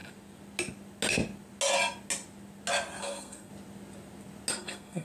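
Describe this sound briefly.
Metal ladle and fork clinking, knocking and scraping against a frying pan and glass jars while sautéed green beans are spooned and pressed into the jars; irregular clinks, sometimes several in quick succession, over a faint steady low hum.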